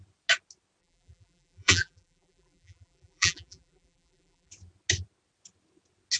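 Metal tongs knocking against a stainless steel pot while stirring pasta: five short clinks spaced a second or so apart, with near silence between them.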